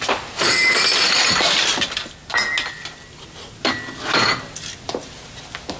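Glass and crockery clinking as they are handled and set down: a jangling rattle about half a second in, then a few sharp clinks, one leaving a brief ringing tone.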